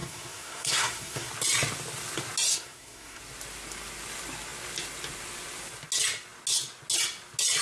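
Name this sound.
stirring pan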